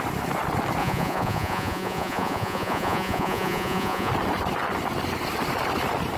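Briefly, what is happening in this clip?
Riding sound of a motorcycle in city traffic: steady wind rushing over a chest-mounted phone's microphone, with the bike's engine and road noise beneath.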